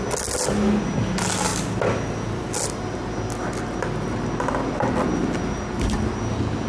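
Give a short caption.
Items being handled on a desk: packaging rustles in a few short crinkling bursts, with scattered small clicks and knocks.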